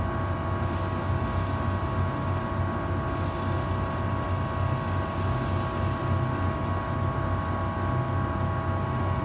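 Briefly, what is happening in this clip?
Shoe-repair finishing machine running steadily, a motor whine with several fixed tones over a grinding hiss, as a white Vibram Christy sole's edge is worked against its sanding wheel.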